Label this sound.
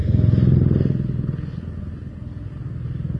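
helicopter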